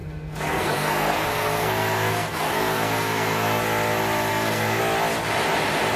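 A motor starts about half a second in and runs at a steady, even hum with a broad hiss over it.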